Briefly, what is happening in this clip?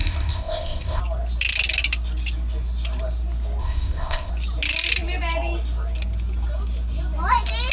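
Beyblade spinning tops launched with ripcord launchers into a plastic stadium dish.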